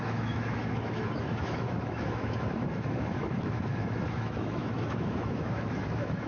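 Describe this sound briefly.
Sonalika DI 35 tractor's three-cylinder diesel engine running steadily under way, heard from the driver's seat.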